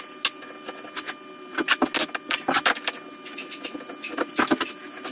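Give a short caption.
Small metal bar clamps being slid onto plywood and screwed down by hand: irregular metallic clicks, clinks and short rattles, with a few sharper knocks.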